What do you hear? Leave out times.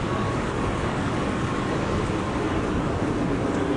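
Busy city street traffic: vehicle engines running and passing, with indistinct voices nearby.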